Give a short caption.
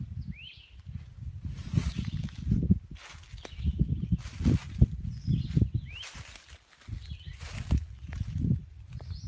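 Crackling and rustling of footsteps and brushing through forest undergrowth.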